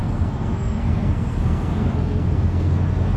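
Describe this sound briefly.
A London bus in motion, heard from on board: its engine and road noise, with the low engine hum rising and falling as it pulls away and slows, and a few sharp knocks and rattles from the bodywork.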